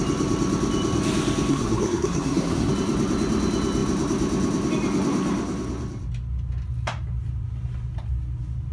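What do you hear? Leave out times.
Kintetsu 23000 series Ise-Shima Liner express train running along a station platform with a loud rumble.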